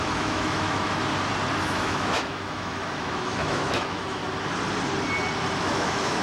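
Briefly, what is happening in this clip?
Heavy diesel construction machinery running with a steady engine drone.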